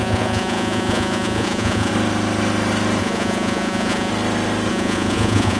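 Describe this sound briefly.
Mercedes E 220 CDI (W212) four-cylinder diesel engine running steadily, with a deep, even drone. The mechanics suspect a worn engine or transmission mount is letting vibration through.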